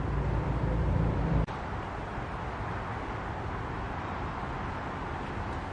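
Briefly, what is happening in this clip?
Background ambience without speech.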